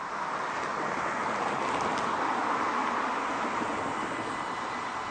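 Road traffic: cars passing, a steady rush of tyre and engine noise that fades in at the start.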